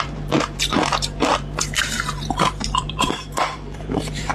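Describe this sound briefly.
A person biting and chewing hard clear ice chunks close to a clip-on microphone: sharp, loud crunches and cracks coming in quick, irregular runs.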